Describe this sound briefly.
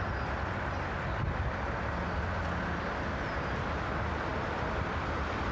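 Heavy diesel truck engine idling steadily, a constant low rumble.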